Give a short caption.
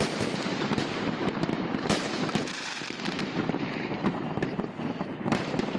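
A large fireworks display: a dense, unbroken barrage of shell bursts, bangs and crackling, many explosions overlapping.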